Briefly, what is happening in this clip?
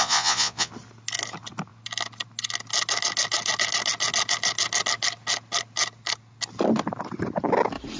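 Hand socket ratchet clicking as it tightens screws: several runs of fast, even clicks with scattered single clicks between.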